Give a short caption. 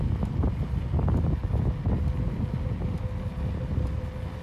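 Wind buffeting the microphone of a vehicle moving along new asphalt, over a dense low rumble with scattered crackles.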